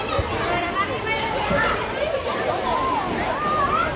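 Several people's voices talking and calling at once, overlapping and indistinct, with no clear words.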